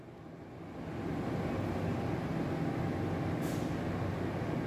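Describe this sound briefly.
CC 206 (GE C20EMP) diesel-electric locomotive running as it creeps along the platform track, its engine a steady rumble.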